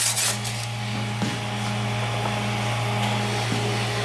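A Secop BD35F 12 V compressor refrigeration unit running on a test run, a steady faint hum. In the first half-second a finger rubs and scrapes over the frost on its cold evaporator plate.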